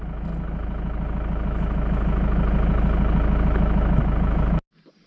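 A vehicle engine running steadily with an even low pulse, slowly growing louder, then cut off abruptly near the end.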